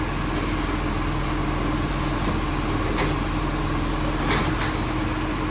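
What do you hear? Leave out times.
Side-loading garbage truck's diesel engine running steadily at low speed, with a few short knocks.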